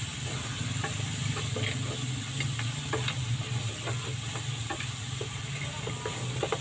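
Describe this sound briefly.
Seafood and vegetables sizzling in a nonstick pan over a gas flame, with a wooden spatula knocking and scraping against the pan in scattered clicks as the food is stirred.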